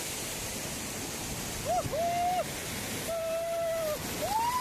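Rushing river water, a steady hiss, with three long, held, high-pitched calls from a voice about two, three and a half, and four and a half seconds in.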